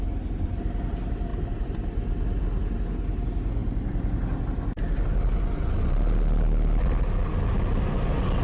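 A car's engine and tyre noise heard from inside the cabin as it drives slowly forward: a steady low rumble that gets a little louder about two-thirds of the way through.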